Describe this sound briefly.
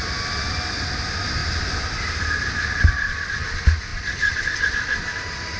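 Sodi RSX2 electric kart's motor whining, its pitch rising and falling with speed, over a steady rumble of tyres and wind.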